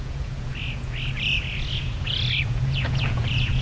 Ploskos, Konitsa, Greece - Ploskos Soundscape
This is a collage of sounds all recorded yesterday on an Olympus LS 14 as we walked from the Katfygio (Refuge Hut) to Ploskos at 2397m in the Tymfi range of mountains. There was a fair breeze and glorious sunshine. We made our way through the limestone pavements and rock rivers, sounding like crockery. We could hear Rock Pippits, Choughs (please correct me if wrong)and in the distance some chamois descending from the climbers peak (the real peak is inaccessible to all but the insane!
6 September, 13:28